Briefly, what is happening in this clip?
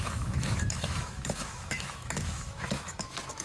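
Wooden spoon stirring small wild berries in a stainless steel bowl, with irregular clicks and knocks of wood against metal.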